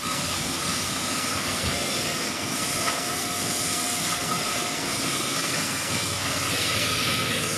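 LG front-loading washing machine with an inverter direct-drive motor in its final spin at about 1000 rpm: a steady whooshing rush of the drum with a faint high whine.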